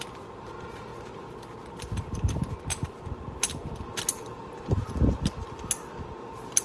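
Scattered light metal clicks and clinks of hand tools and parts being handled at a pickup's front wheel hub, with a couple of low bumps and a faint steady hum beneath.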